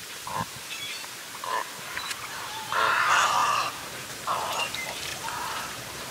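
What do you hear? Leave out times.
Great egrets giving harsh, low croaking calls.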